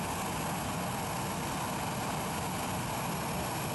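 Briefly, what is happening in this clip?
Boeing 737-800 freighter's CFM56 turbofan engines running at taxi power: a steady loud jet rush with a high turbine whine.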